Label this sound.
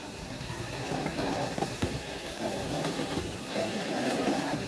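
steam locomotive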